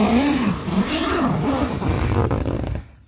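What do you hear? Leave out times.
Birds calling at night by a lake over a steady insect hum: first a quick run of about eight short notes.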